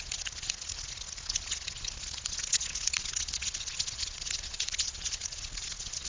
Avenue Casgrain, Montréal, Canada - WEATHER HAIL Fall on Dry Leaves, Subtle, 0.1m
Montréal, CANADA
Avenue Casgrain
REC: DPA 4060 x2 - AB